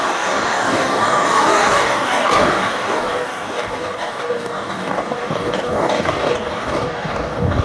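Talaria Sting MX4 electric dirt bike ridden along a dirt trail: a steady motor whine over tyre and rattle noise, with one sharp clack about two seconds in.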